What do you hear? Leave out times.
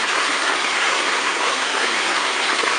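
Shallow creek water rushing steadily over rocks and a tangle of branches, an even, constant hiss.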